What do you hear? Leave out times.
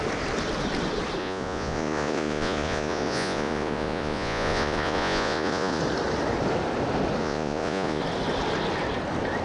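Sea surf washing over and against coastal rocks, mixed with wind buffeting the microphone.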